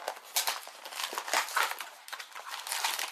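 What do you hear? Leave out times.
Small cardboard toy boxes being opened by hand and the plastic wrappers inside crinkling: an irregular run of scratchy rustles and light clicks.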